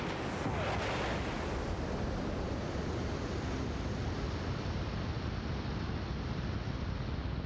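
Rocket motors of a model space shuttle igniting with a sudden blast, then a steady, loud roar of rushing exhaust as it lifts off.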